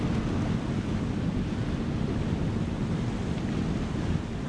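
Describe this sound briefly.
Surf and wind buffeting the microphone, with boat outboard engines running at speed beneath.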